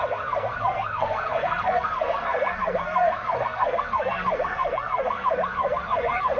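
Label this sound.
siren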